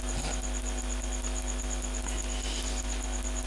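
Steady electrical mains hum with a faint, rapid, evenly spaced high ticking, about eight ticks a second.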